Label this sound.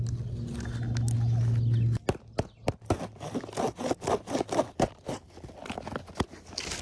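paper packaging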